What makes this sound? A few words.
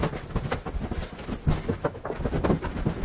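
vacuum cleaner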